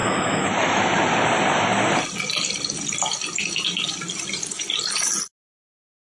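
A steady hiss, then from about two seconds in, faint scattered crackles and pops of fish pieces frying in oil in a wok; the sound cuts off shortly before the end.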